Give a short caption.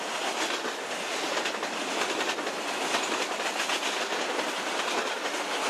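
Freight cars of a Union Pacific manifest train rolling past at speed close by: steady wheel-on-rail noise with a continual stream of clicks as the wheels pass over rail joints.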